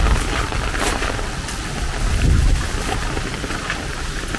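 Steady rain falling, with scattered close drop impacts. A brief low rumble comes about halfway through.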